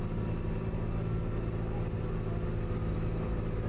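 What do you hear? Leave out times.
Heavy diesel engine of road paving machinery running steadily at constant speed: an even, unchanging hum made of several low steady tones.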